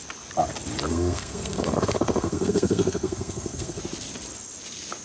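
A large wild animal growling at a kill. A short call bends up and down about half a second in. Then comes a low, pulsing growl of quick pulses lasting about two and a half seconds, with a few sharp clicks scattered through.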